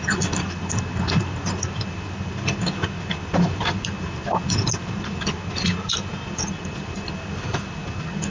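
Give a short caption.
Close eating sounds of a person eating rice and dal by hand: irregular small clicks and smacks of chewing and of fingers mixing food on a plate.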